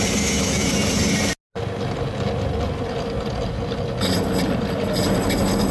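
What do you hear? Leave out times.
Milling machine running while its gear cutter mills the teeth of a worm wheel: a steady machine hum under the grating of metal being cut.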